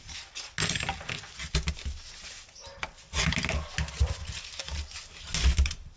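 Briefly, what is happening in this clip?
Irregular knocks and clunks of tools and parts being handled.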